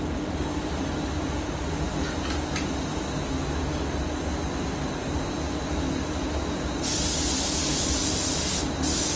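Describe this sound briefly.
DeVilbiss DV1 compressed-air spray gun hissing as it sprays clearcoat.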